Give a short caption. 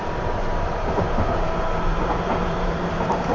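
JR Kyushu 811 series electric train with external-fan traction motors running at speed, heard from inside the car: steady wheel-on-rail rumble with a faint, even motor and fan whine.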